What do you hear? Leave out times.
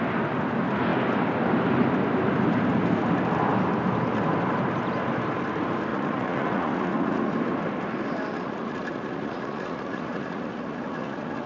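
Airbus A330-300's twin Pratt & Whitney PW4000 turbofans at takeoff thrust.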